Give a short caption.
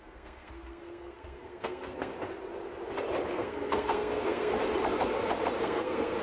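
A 113 series electric multiple unit passing close by: wheels clicking over rail joints over a steady whine.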